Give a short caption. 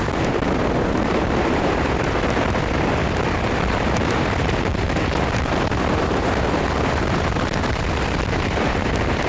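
Heavy wind buffeting the microphone over the steady drone of a Ford F-450's 7.3-litre Power Stroke V8 turbo-diesel running flat out near its 3,300 rpm maximum in fifth gear.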